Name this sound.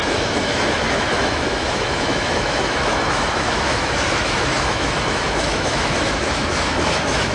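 freight train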